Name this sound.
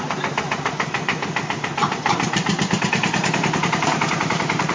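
tractor engine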